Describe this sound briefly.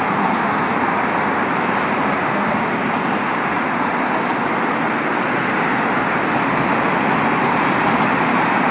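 Steady road traffic noise of cars driving past on a busy road.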